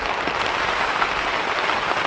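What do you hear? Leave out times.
Heavy rain falling steadily on a tent's fabric roof, with a few light clicks and knocks now and then.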